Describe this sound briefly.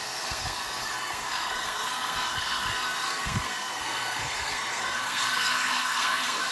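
Handheld heat gun blowing steadily over wet epoxy and acrylic paint on a tumbler, heating it so the colours blend.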